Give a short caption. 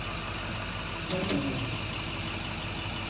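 International TerraStar dump truck's diesel engine idling steadily.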